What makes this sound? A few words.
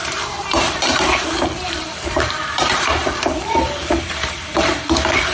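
stirring spoon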